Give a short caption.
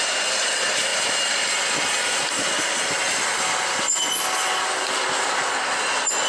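Hi-rail pickup truck running along the railroad track, its guide wheels rolling and squealing on the rail. A steady rolling noise is broken by short, sharp high squeaks.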